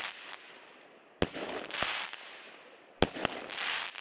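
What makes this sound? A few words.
fireworks cake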